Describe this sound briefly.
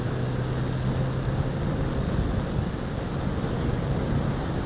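Suzuki Bandit motorcycle's inline-four engine running at a steady road speed, heard from an on-board camera over a steady rush of wind and road noise.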